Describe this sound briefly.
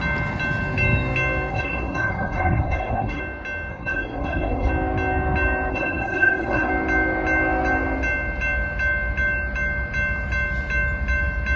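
Railroad crossing bell ringing rapidly and steadily while an approaching train sounds its multi-note horn in long blasts.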